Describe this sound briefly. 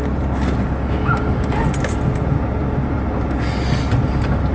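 A car driving on a rough, uneven street, heard from inside the cabin: a steady low engine and road rumble with scattered small knocks and rattles.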